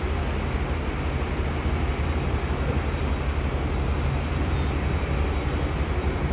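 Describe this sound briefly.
Steady low machinery hum and rumble from the Zumwalt-class destroyer USS Zumwalt (DDG-1001) as it passes close by, unbroken throughout.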